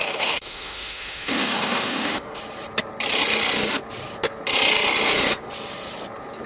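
Bowl gouge cutting the inside of a fruitwood bowl spinning on a wood lathe: a series of short scraping cuts, each about half a second to a second long, with brief pauses between them.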